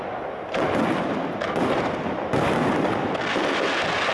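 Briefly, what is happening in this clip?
Aerial firework shells bursting in rapid succession, a dense barrage of bangs following one another with barely a pause.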